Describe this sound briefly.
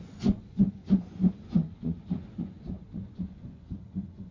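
DB class 065 steam tank locomotive pulling away.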